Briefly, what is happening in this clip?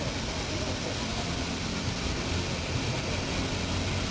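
Standing steam locomotive giving off a steady hiss with a low rumble.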